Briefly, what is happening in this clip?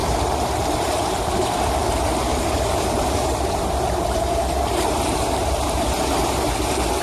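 A river flowing over shallow riffles: a steady rush and babble of moving water with a low rumble underneath.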